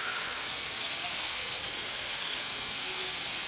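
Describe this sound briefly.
Water fountain's curtain of streams falling from overhead nozzles and splashing down, a steady, even hiss of falling water.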